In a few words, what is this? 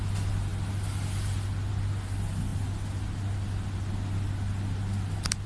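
room hum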